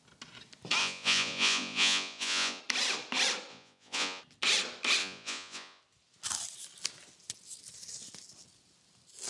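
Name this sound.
cordless drill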